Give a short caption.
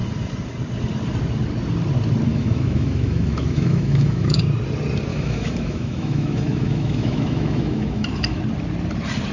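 Scattered metal clicks and clinks of a box wrench and flywheel holder on the flywheel nut of a Honda TMX's contact-point magneto as the nut is tightened, over a steady low rumble.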